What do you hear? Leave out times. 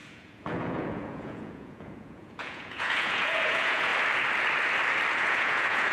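A gymnast's vault landing on the mat.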